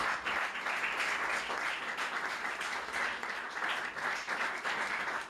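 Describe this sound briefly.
Audience applauding.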